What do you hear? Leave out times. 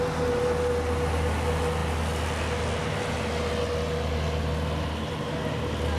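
Running noise of a slow-moving Indian Railways passenger train heard from a coach doorway: a steady rumble and rail noise with a pulsing low hum.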